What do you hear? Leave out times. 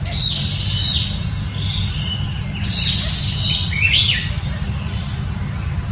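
Birds chirping in the trees: many short chirps in quick succession, over a steady low rumble and a faint steady high whine.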